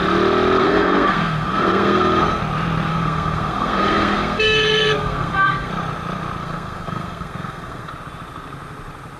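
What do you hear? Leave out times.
Suzuki Raider 150 carburetted single-cylinder engine running while riding in city traffic, over steady low road and wind noise.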